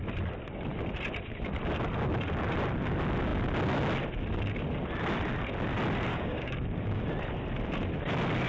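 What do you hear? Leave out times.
Wind buffeting a head-mounted camera's microphone at downhill speed, mixed with the rattle and rumble of a mountain bike running over rough dirt trail.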